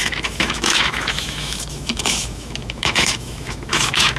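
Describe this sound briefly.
Thin pages of a study Bible being turned and leafed through: irregular soft paper swishes, with a few sharper, louder page flicks.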